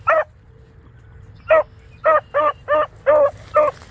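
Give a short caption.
Beagle barking on a scent trail.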